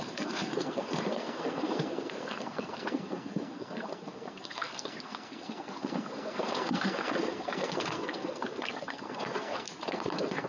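Sea water lapping and trickling among shoreline rocks, an uneven wash with many small crackles and clicks, swelling a little twice in the second half.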